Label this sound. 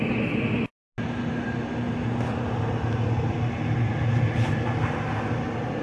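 room hum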